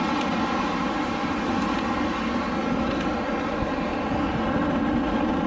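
Winter wind blowing steadily, a low rushing sound that swells a little near the end.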